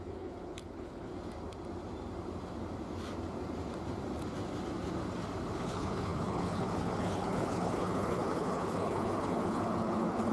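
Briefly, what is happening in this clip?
Class 43 HST (InterCity 125) arriving at low speed, its diesel power cars running with a steady engine note that grows louder as the train comes up to and along the platform.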